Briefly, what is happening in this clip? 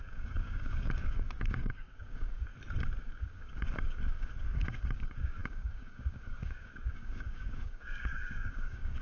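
Mountain bike riding fast down a dirt trail: wind rush on the microphone and tyre rumble, with frequent knocks and rattles from the bike over rough ground and a steady high buzz underneath.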